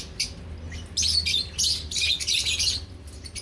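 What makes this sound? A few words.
lovebird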